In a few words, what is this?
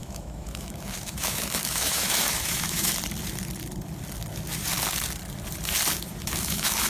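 footsteps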